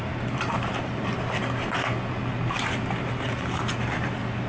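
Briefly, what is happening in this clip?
Cardboard box of wart bandages being handled and opened by hand: scattered small clicks and crinkles of paperboard and packaging, over a faint steady hum.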